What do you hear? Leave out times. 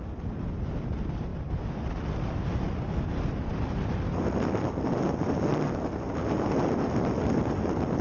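Wind buffeting the microphone: a loud, rushing noise that swells and eases in gusts.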